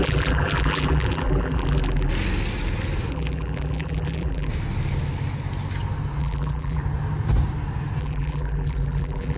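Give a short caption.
Street ambience dominated by a car engine running, a low steady hum.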